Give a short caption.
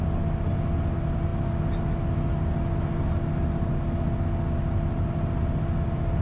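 Scania L94UB bus's rear-mounted five-cylinder diesel and drivetrain running at a steady cruise, heard from inside the saloon.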